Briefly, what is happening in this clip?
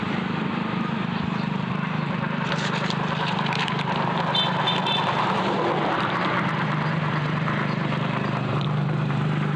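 A motor-vehicle engine running steadily and loudly.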